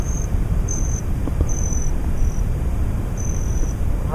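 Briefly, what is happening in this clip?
Evening outdoor ambience.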